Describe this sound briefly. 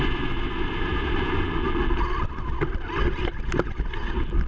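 Traxxas E-Revo electric RC truck's motor whining, rising in pitch again and again with each burst of throttle. Underneath is the rumble of tyres on rough pavement, with scattered ticks of grit and small stones.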